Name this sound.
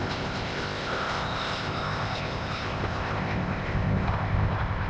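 jet engine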